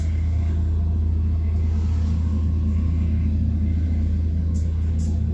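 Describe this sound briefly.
A steady low electrical hum.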